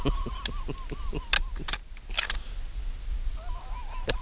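People laughing in two bouts: a quick, even string of breathy laughs in the first second and a half, and a shorter burst near the end.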